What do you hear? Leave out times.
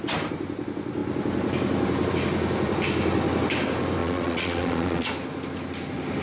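Caterpillar 320CL excavator's diesel engine running steadily.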